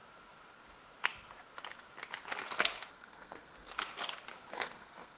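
Plastic packaging of scrapbooking die-cut packets rustling and crinkling in short bursts as the packets are put down and picked up, with a sharp tap about a second in.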